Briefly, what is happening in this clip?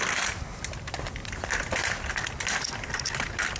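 A metal walker and footsteps pushing through dry grass and brush: a run of irregular crackling crunches.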